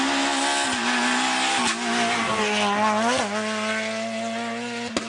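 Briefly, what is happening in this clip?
Rally cars driven flat out on a tarmac stage: a car's engine revs up and drops back with each gear change as it passes, with tyre squeal.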